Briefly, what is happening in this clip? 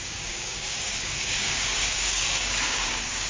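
Steady rain falling.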